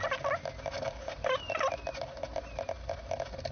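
Computer mouse scroll wheel ticking rapidly as it is turned to zoom the view, many ticks a second, with two brief louder pitched sounds near the start and about a second in.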